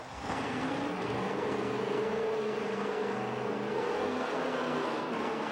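Monster truck engine revving hard as the truck accelerates away and climbs onto a row of junk cars, with a brief high squeal near the end.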